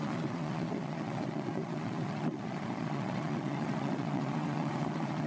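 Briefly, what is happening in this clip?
1970 Ford F-100 pickup cruising on the highway: a steady engine drone mixed with road and wind noise.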